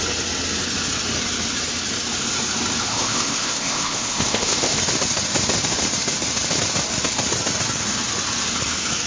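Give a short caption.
Tractor-driven Vishwakarma thresher running steadily while threshing chickpeas.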